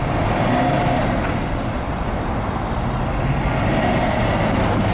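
Steady low rumble of a car rolling slowly at walking pace, swelling slightly about a second in.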